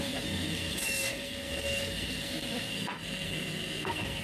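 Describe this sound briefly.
Table saw ripping hardwood boards: the blade runs with a steady high whine that grows into a harsh cutting noise on each pass, with scattered knocks.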